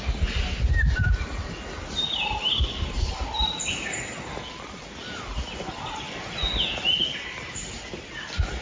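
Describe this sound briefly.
Assorted birds calling and chirping in short, scattered calls.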